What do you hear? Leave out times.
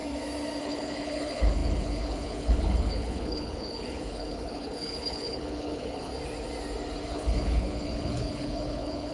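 Electric-driven hydraulic pump of a radio-controlled Liebherr 954 model excavator whining steadily as the boom and bucket move, with a few low thumps as the bucket works the dirt and stones.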